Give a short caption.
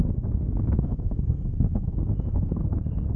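Wind buffeting the camera microphone during a tandem paraglider flight, a steady low rush.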